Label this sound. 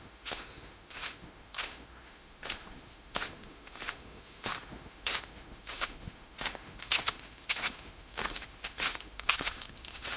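footsteps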